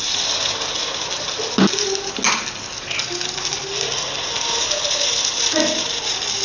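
Idli batter sizzling faintly as spoonfuls drop into the hot, oiled molds of an appam pan. There are two sharp clinks of the spoon against the pan a little over one and a half and two and a half seconds in.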